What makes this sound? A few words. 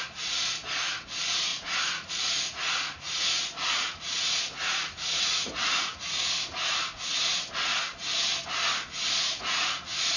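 air pump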